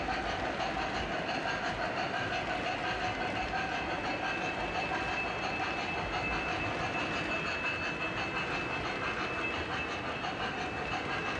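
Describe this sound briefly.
MTH model train's freight cars rolling past on the track, a steady rumbling clatter of metal wheels over rail joints.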